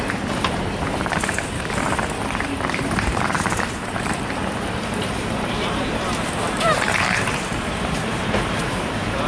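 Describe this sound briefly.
Busy city street ambience: a steady low traffic rumble, snatches of passers-by talking, and wind buffeting the microphone.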